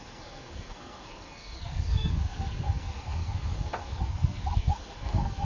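Wildlife field sound: small birds chirping over a low rumble of wind. From about four seconds in comes a run of short squealing animal calls, two or three a second.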